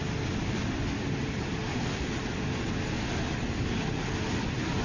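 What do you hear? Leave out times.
Freight train of open coal wagons rolling past: a steady rumble of wheels on rail.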